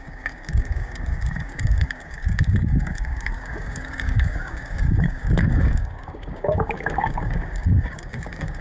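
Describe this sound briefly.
Underwater sound during a dive: churning water and bubbling.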